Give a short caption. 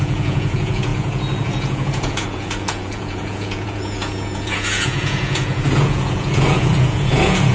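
Hero Super Splendor's single-cylinder four-stroke engine running after a rebuild with a rebored piston.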